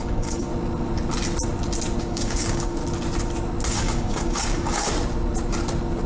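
A foil trading-card pack wrapper crinkling and tearing as it is ripped open by hand, then the cards sliding out. It comes as a string of short, sharp crackles, loudest about three and a half to four and a half seconds in.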